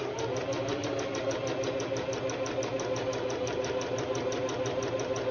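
Electric sewing machine running at a steady speed, stitching through coiled cotton clothesline rope, with about eight or nine needle strokes a second over the motor's hum; it stops abruptly at the end.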